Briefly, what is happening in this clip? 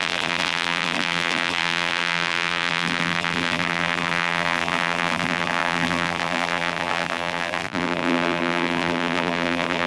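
4 mm scale model trains running along the layout track: a steady whirring rush of wheels and small electric motors.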